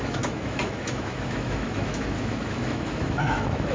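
Irregular metallic clicks and taps of hand wrenches on a bolt and nut as they are tightened on a scooter's steering-damper bracket.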